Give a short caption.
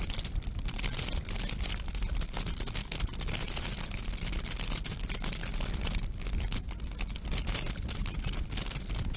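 Mountain bike riding over a rough stony dirt track, heard from the rider's own camera: a steady rumble of wind buffeting the microphone with constant rattling and knocking from the bike and camera mount.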